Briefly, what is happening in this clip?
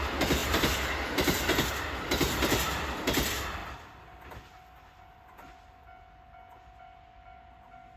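A KiHa 183 series diesel express train approaching and passing close by.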